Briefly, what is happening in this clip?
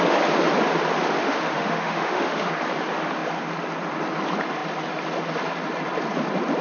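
Waves washing on a rocky shore.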